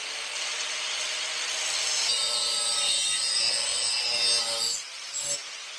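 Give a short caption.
A power tool cutting across the steel body of a vise grip locking plier, a continuous gritty cutting noise with a steady whine.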